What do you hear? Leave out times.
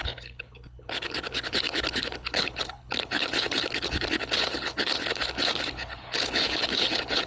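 A knife spine scraped rapidly and repeatedly along a ferrocerium rod, striking sparks down onto fatwood shavings to light them. It is a harsh, rasping scrape in several runs with short pauses between them.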